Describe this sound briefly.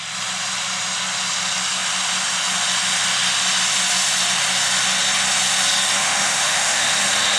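Fendt 826 Vario tractor's six-cylinder diesel running steadily under load, with a high steady whir from the spinning discs of a Kuhn FC 9530D triple disc mower cutting grass.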